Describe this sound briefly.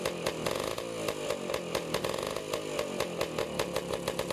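1952 Hoffmann MR175 motorcycle's two-stroke engine running just after a kick start, idling and wavering in speed.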